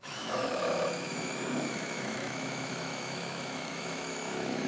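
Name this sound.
power drill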